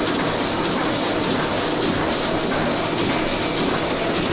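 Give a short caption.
Two-color sheet-fed offset printing press running at speed: a fast, even clatter of sheets being fed through, over a steady hiss.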